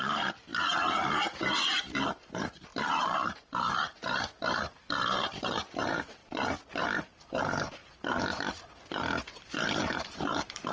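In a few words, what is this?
wild boar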